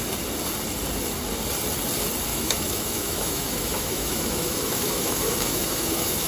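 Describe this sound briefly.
Meat sizzling on a Korean barbecue tabletop grill plate, a steady hiss, with a few light clicks of metal tongs turning the pieces.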